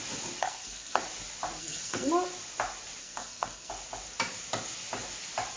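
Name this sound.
frying pan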